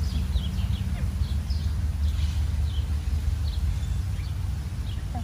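Short, high chirping calls scattered throughout, over a steady low outdoor rumble.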